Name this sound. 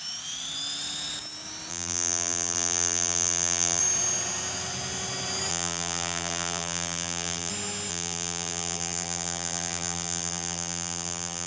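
RC helicopter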